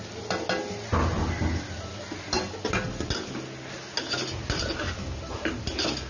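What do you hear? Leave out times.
Soaked soya chunks going into a pressure cooker of sizzling onion-tomato masala and being stirred in with a metal ladle.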